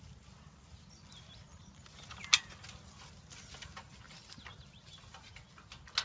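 A few short, sharp clicks and knocks, the loudest about two and a half seconds in and another near the end: a Segugio Italiano hound's claws striking the wooden fence post as it balances on it and climbs down. A steady low rumble runs underneath.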